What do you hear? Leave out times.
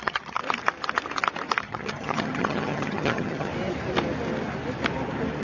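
A rifle drill squad's boots stamping on pavement in unison.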